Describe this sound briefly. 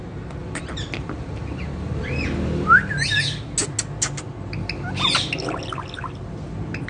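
Indian ringneck parakeet giving short squawks and chirps.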